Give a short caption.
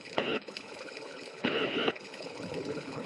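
Scuba diver's regulator heard underwater through the camera housing.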